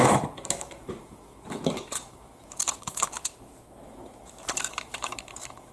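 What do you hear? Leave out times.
Plastic clicks and rattles of a battery-powered Trackmaster toy engine being handled, its body shell and motor chassis turned and fitted together.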